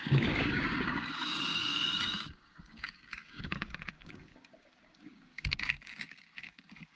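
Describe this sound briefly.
Scuba diver's regulator breathing underwater.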